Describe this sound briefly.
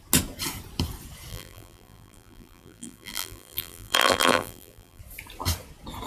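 Small hand carving tool working a woodblock.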